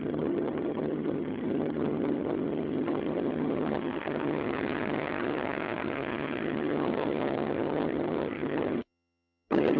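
Gale-force wind buffeting the camera microphone: loud, steady wind noise. It cuts out abruptly for about half a second near the end, then comes back.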